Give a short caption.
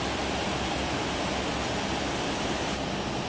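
Steady rushing noise of a Lufthansa Airbus A380's four Rolls-Royce Trent 900 jet engines running at low power as the aircraft taxis in close by.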